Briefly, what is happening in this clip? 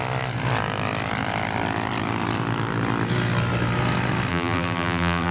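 Quad bike engines running and revving on sand, the pitch dipping and rising in long sweeps as the machines ride past and climb.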